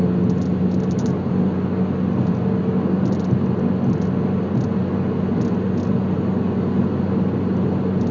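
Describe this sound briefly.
2010 Mazdaspeed3's turbocharged 2.3-litre four-cylinder, fitted with a catless downpipe and aftermarket exhaust, droning steadily at highway cruise inside the cabin over road noise.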